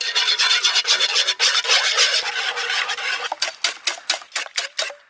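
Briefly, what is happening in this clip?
Eggs cracked against a knife edge and dropped into a non-stick pan, a few scattered taps and knocks.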